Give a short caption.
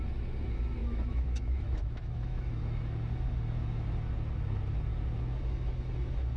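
New Holland TT4.65 tractor's diesel engine running under load as it pulls a mounted plough through the soil, a steady low drone.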